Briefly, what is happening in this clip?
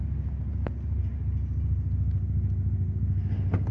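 Steady low engine rumble of an idling vehicle, with a few sharp clicks.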